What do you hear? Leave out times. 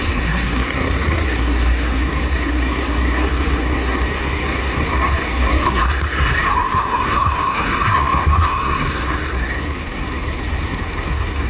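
Go-kart engine running at speed, its pitch rising and falling with the throttle, over a steady low rumble of wind on the microphone.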